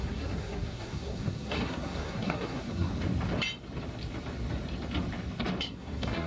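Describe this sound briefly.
Narrow-gauge steam locomotive and train running, with a steady hiss of steam and scattered clanks and knocks from the wheels and couplings on the rails.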